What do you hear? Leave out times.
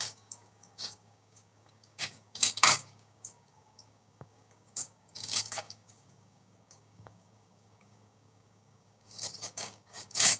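Magur catfish being scraped and cut against the edge of a foot-held boti blade.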